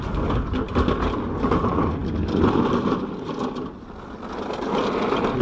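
Walk-behind push mower being rolled out of an enclosed trailer: its wheels rumbling and the mower rattling across the wooden trailer floor and down the ramp onto pavement. The sound eases off about three and a half seconds in, then picks up again.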